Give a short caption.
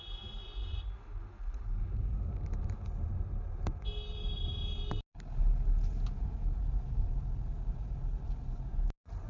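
Low, steady engine and road rumble inside a moving car's cabin.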